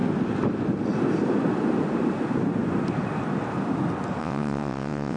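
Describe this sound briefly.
Jet engines of a Boeing 737 rolling out after landing.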